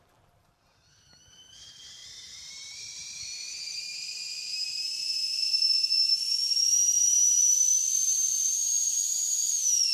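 A high whistling tone that swells in slowly and rises steadily in pitch as it grows louder, then slides down in pitch and stops near the end.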